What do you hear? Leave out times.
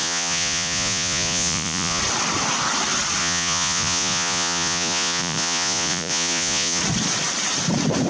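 Wind buffeting the camera microphone.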